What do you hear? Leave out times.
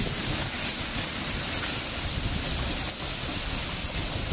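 Heavy rain mixed with hail pelting a paved street, a steady dense hiss, with wind rumbling on the microphone.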